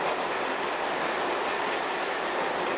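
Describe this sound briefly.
MTA R62A subway trains running on elevated steel track: steady wheel-and-rail noise with clickety-clack over the rail joints.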